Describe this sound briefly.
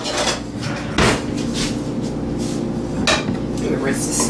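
Wooden spoon knocking and scraping against a blender jar and a glass mixing bowl as ground cashew meal is scooped out: a string of irregular clicks and knocks with a few short scraping rushes.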